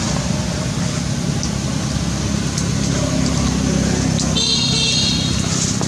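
A motor engine running steadily, giving a low hum, with a brief high-pitched sound about four and a half seconds in that lasts under a second.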